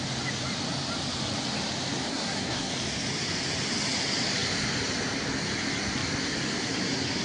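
Steady outdoor background noise, an even hiss and low rumble with no distinct events.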